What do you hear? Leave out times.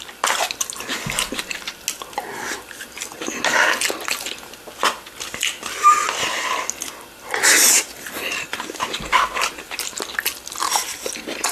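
Close-miked eating of oxtail pepper soup and rice: wet chewing and mouth smacking with many short sharp clicks.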